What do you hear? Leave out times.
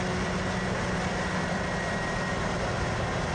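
Heavy harvest machinery running steadily: a forage harvester and haulage tractors at work chopping maize.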